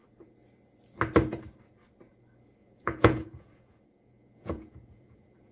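Kitchen knife chopping through a stack of sliced ham onto a cutting board: three separate knocks, each about a second and a half apart.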